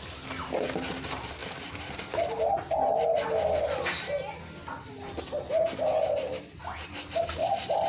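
Doves cooing: several phrases of short, rolling notes, starting about two and a half seconds in and repeating through the rest.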